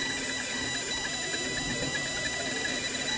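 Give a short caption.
CNC router carving plywood: the spindle's steady high-pitched whine, with lower tones that glide up and down as the axis motors drive the bit through the cut.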